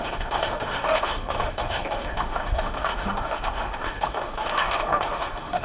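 Dried Chinese medicinal herbs rattling and rustling as they are handled and put into a bag: a dense, irregular run of small clicks and crinkles that thins out near the end.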